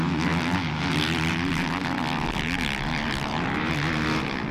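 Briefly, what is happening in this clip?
Motocross bike engines racing on the track: two or more bikes revving hard and dropping off, their pitch rising and falling with throttle and gear changes.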